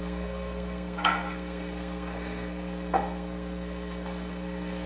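Two light clicks of steel on steel as a gauge block stack and a sine bar are set in place, one about a second in and one about three seconds in, over a steady mains hum.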